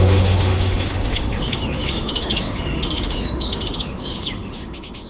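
Small birds chirping in quick repeated trills over the steady splash of a fountain's water jets, all of it fading out near the end.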